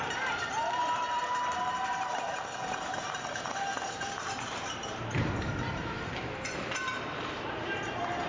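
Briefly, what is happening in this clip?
Spectators' voices in an ice hockey arena, several people calling out and talking over one another, with occasional clacks of sticks and puck on the ice.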